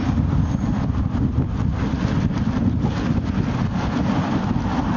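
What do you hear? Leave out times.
Wind buffeting the microphone of a camera carried on a moving bicycle: a steady, heavy low rumble, with street traffic noise underneath.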